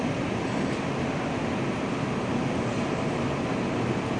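Bombardier R142 subway car heard from inside as the train pulls out of a station: a steady running noise of the moving train.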